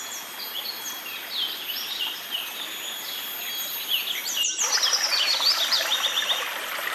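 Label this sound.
birds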